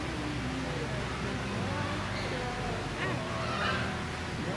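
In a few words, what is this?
background noise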